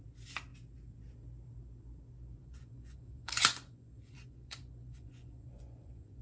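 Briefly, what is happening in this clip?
Handling of a SCCY CPX-1 9mm pistol: faint clicks and taps as it is picked up and turned in the hand.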